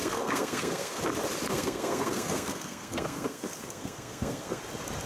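Strasburg Rail Road steam locomotive working past at close range: a loud, rough, continuous rush of exhaust and steam with irregular low surges, mixed with wind buffeting the microphone in a snowstorm.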